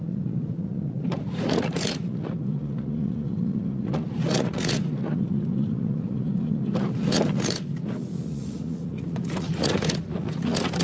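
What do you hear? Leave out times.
Pickup truck on Sno Trex snow tracks driving through deep snow, its engine running steadily under load, with frequent irregular scrapes and knocks as snow hits the body and the truck jolts.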